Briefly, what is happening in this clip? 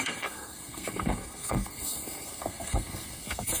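Irregular rustling, crunching and knocking as someone moves through dry leaf litter and twigs with the phone bumping and brushing against things.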